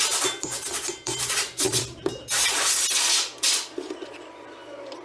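Metal tools clinking and scraping against a tractor wheel hub housing on a workbench, with a loud burst of noise lasting about a second midway, then quieter handling.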